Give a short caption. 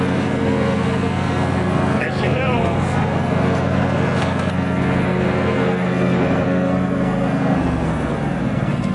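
Petrol lawn mower engine running steadily under load.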